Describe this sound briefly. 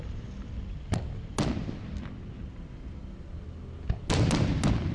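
Aerial fireworks shells bursting.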